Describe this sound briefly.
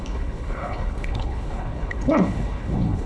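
A dog barking.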